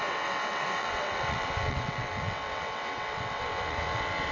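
Hydraulic rescue power unit running steadily, a loud buzzing drone as it drives the hydraulic shears and spreader. A low rumble joins it about a second in.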